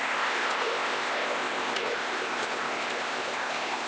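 Steady outdoor hiss of a night street, with faint distant voices.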